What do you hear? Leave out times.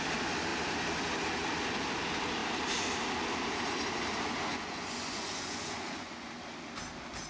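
HO-scale model freight train wagons rolling along the track.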